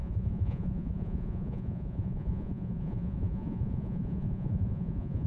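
Jet airliner cabin noise heard from inside the cabin: a loud, steady low rumble as the plane rolls along the runway just after landing.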